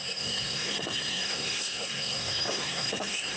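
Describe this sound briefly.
Long-reach drywall sander with dust-extraction hose sanding joint compound on a ceiling and wall.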